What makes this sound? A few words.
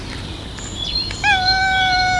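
cat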